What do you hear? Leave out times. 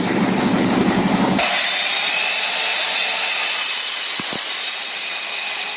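Evolution power saw cutting through the riveted sheet-metal side panel of a box truck: a loud, steady, high-pitched cutting noise.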